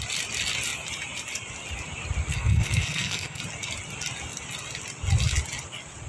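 A spinning reel being cranked, giving a faint rattling whir through much of the clip. Wind gusts on the microphone come twice, about two and a half seconds in and again near the end.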